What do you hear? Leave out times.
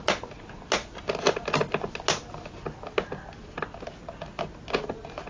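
Irregular sharp plastic clicks and taps as a small tool works at the corner of a Lenovo ThinkPad E14 Gen 4's plastic bottom cover.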